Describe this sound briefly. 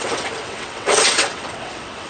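A handbag being handled: scattered light clicks and clinks from its gold metal chain strap and hardware.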